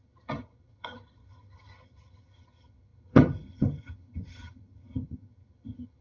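Small mitred mahogany box being handled and set down on a wooden workbench: a series of light wooden knocks and rubs, the loudest about three seconds in as the box lands on the bench.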